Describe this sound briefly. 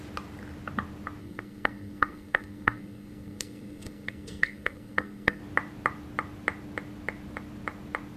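Finger snapping close to the microphone.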